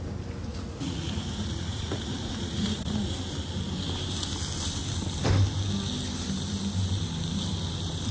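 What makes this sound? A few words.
sizzling meat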